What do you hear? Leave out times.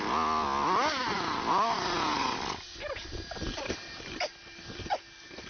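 Motorcycle engine, just carburetor-tuned, revving up and down during a test ride.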